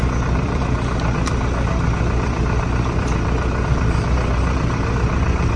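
Steady low mechanical hum, with two faint clicks about a second and a half and three seconds in.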